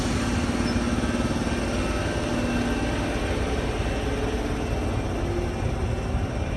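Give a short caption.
Sydney double-deck electric train pulling out of the station and running along the platform.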